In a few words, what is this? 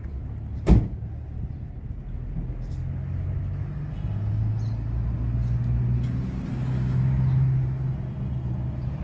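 truck engine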